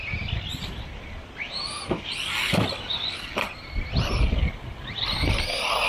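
Small RC buggy's brushless motor whining, its pitch sweeping up and down as the car speeds up and slows again and again, with a few sharp knocks.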